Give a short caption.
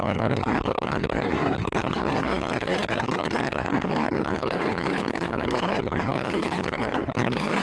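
Strong hurricane wind buffeting the microphone, a loud steady rushing noise with no let-up, with heavy surf breaking on the beach underneath.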